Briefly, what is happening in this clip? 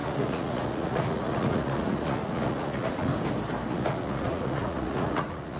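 Miniature steam railway train pulling away: the small 2-6-2 steam locomotive hisses steam as it starts.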